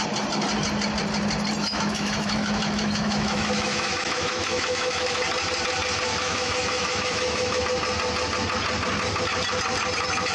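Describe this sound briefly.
Diesel engines of Komatsu crawler earthmovers (PC200 excavators and a D31P dozer) running steadily under load.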